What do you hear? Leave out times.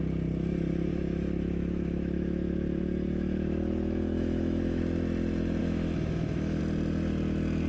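Dirt bike engine running while riding.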